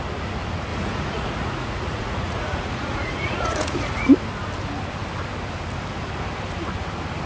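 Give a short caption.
Steady outdoor background hiss.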